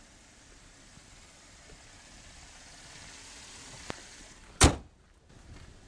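2012 Chevrolet Impala's 3.6-litre V6 idling, with a light click about three and a half seconds in, then a single loud bang about four and a half seconds in as the hood is slammed shut.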